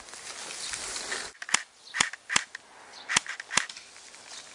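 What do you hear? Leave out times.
Airsoft rifles firing.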